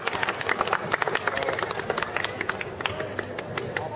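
Crowd applauding: many hands clapping at once, with a few voices underneath.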